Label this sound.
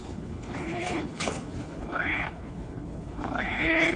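cat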